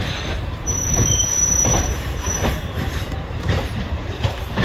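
Passenger train rolling on a curve: the wheels rumble steadily, with irregular clacks over rail joints. A high, thin wheel squeal comes in about a second in and lasts about a second, with a shorter squeal soon after.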